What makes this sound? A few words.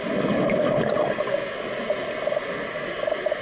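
scuba bubbles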